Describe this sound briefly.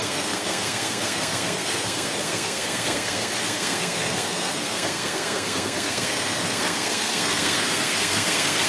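Borewell water gushing from a pipe outlet and pouring down into the water of an open dug well.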